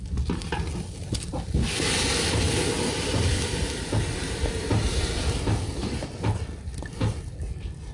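A pot over a wood fire sizzling loudly as something goes into the hot pan, the hiss starting suddenly about one and a half seconds in and fading over a few seconds as steam billows up. A metal spatula knocks and scrapes against the pot while stirring.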